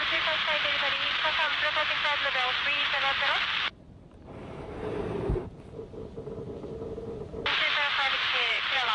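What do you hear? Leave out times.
Air traffic control radio traffic: narrow-band, tinny voice transmissions that key on and off abruptly, several separate calls with short breaks between them.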